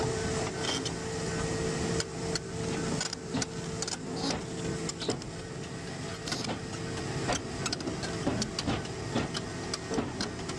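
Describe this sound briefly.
Caterpillar 330 hydraulic excavator's diesel engine running under load with a steady hydraulic whine, while its steel tracks clank and knock over the steel ramps of a lowboy trailer as it climbs aboard.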